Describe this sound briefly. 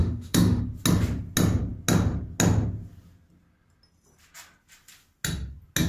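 Hand hammer striking a steel chisel set against a wall.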